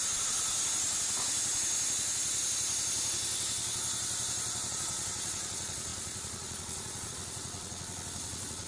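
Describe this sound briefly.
Sawmill band saw cutting a white teak (gmelina) plank: a loud, steady hiss of the blade through the wood over the machine's running drive.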